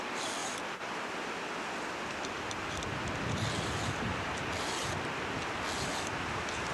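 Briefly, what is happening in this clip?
A loud, steady hiss with faint crackles in it, like wind or radio static.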